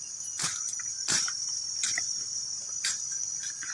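Steady, high-pitched chorus of insects, with two sharp knocks about half a second and just over a second in, and a couple of fainter ones later.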